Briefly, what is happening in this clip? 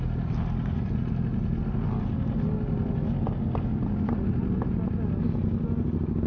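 Kawasaki Z400 parallel-twin motorcycle engine running on the move, with wind rushing over the microphone, in several stretches joined by abrupt cuts.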